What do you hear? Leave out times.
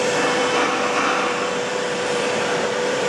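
PE blown-film extrusion machine running: a steady rush of blown air with one steady mid-pitched hum.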